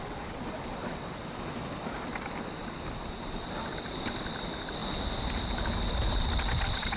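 Bicycle rolling along a dirt trail: tyre noise with scattered clicks and rattles, and wind rumble on the microphone that grows stronger from about five seconds in. A steady high whine runs underneath.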